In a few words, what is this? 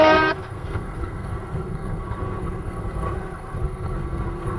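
train horn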